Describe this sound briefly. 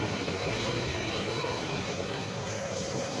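Bulleid light Pacific steam locomotive 34052 and its train running past close by.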